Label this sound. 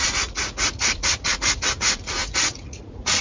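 scrubbing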